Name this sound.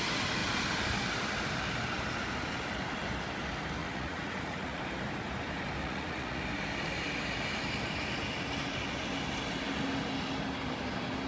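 traffic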